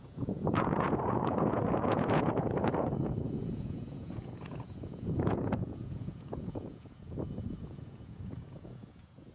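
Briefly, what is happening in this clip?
Footsteps of someone walking on pavement, under a steady high buzz of cicadas.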